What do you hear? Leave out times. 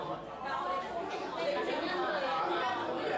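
Crowd chatter: many people talking at once.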